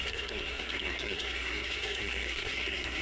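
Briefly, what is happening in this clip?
RC model helicopter's small engine idling steadily on the ground.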